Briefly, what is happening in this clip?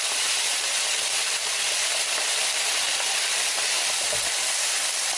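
Slices of pork sizzling steadily on a hot tabletop barbecue grill plate: an even hiss of fat and juices frying.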